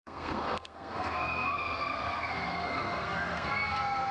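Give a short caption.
Steel roller coaster train running on its track: several long, high whining tones that slide slowly down and overlap, over a steady rumble.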